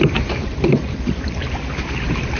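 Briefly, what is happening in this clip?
Three light knocks from the seat cushion and gear being handled on a plastic kayak, over a steady low background hiss.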